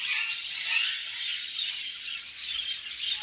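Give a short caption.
Budgerigars chattering and warbling, a dense unbroken stream of short high chirps.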